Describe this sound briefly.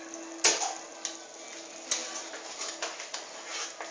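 Metal spatula scraping and knocking against a frying pan as a simmering sauce is stirred, with a few sharp clicks among the scraping.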